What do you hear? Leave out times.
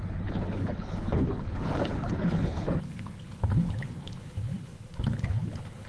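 A boat's engine hum with wind on the microphone.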